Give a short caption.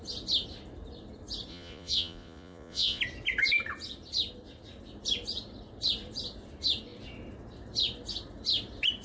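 Bulbul singing in the Baghdadi style.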